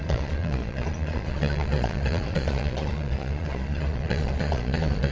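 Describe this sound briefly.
Freight train of open-top hopper cars rolling steadily past, the low rumble of steel wheels on the rails with a running clatter of wheel and rail-joint clicks.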